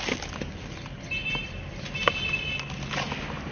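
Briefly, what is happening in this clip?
Hands crumbling and crushing lumps of dry cement in a plastic tub: gritty crunching and powder pouring through the fingers.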